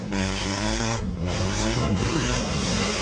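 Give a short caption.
Economy compact demolition derby car's engine revving hard, heard from inside the stripped cabin. The pitch rises and falls again and again as the car drives.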